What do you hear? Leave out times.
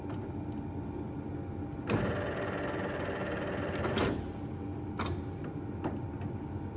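Colchester Triumph 2000 lathe with its 5.5 kW motor running steadily while the spindle speed is changed.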